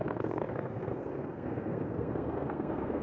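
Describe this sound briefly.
Atlas V rocket's RD-180 first-stage engine heard from about three miles away as it climbs after liftoff: a loud, steady, crackling rumble.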